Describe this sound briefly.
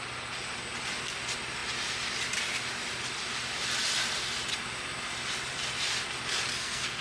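A steady low hum under background noise.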